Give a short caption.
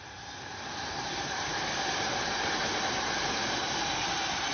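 Two electric passenger trains passing through stations at speed, one after the other.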